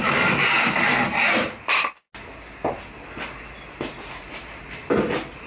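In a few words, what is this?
hand saw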